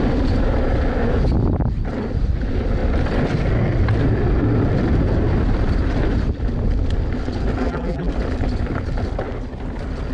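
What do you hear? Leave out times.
Mountain bike riding down a bike-park trail: a steady rush of wind on the microphone with the bike rattling and knocking over bumps and landings.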